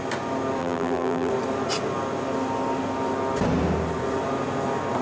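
Chef's knife and chicken pieces handled on a plastic chopping board: a few light clicks, then one sharp knock on the board a little past halfway, over the steady hum of kitchen ventilation.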